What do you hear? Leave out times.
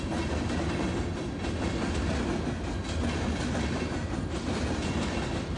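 Loaded freight train hopper cars rolling past a grade crossing: a steady rumble and rail roar with repeated clacks of wheels over rail joints.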